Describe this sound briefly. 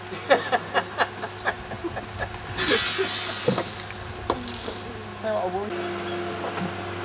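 Track-laying work on a miniature railway: scattered metal clicks and knocks.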